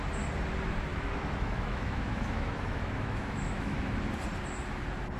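Steady low rumble of distant road traffic, with a few faint high chirps.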